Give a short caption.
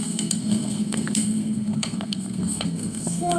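A sheet of paper being folded and creased by hand, giving scattered crackles and soft taps against the table, over a steady low hum.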